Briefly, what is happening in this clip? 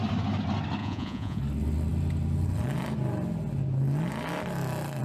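Car engine running steadily.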